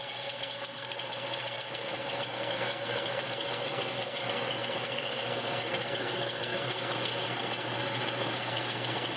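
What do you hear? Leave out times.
Jet 12 x 36 metal lathe with a DC motor drive running steadily at about 500 rpm: an even mechanical running noise with a constant whine.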